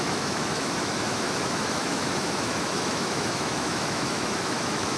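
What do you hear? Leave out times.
Creek water rushing steadily over rocks: an even, unbroken white-water noise.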